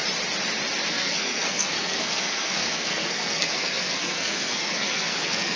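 Steady rain falling on wet ground and puddles, an even, unbroken hiss.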